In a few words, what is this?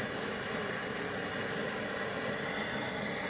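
gas flame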